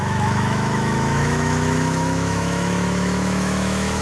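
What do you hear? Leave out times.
2000 Lincoln Continental's 32-valve V8 with open exhaust revving hard under a neutral-drop burnout.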